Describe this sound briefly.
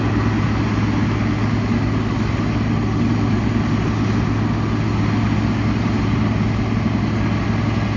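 Diesel engines of a maize forage harvester and its tractor running steadily under load.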